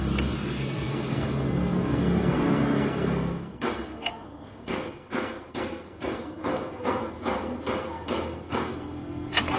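A low steady hum that stops about four seconds in, then a regular knocking of sharp strikes, about two a second, with a sharper click near the end.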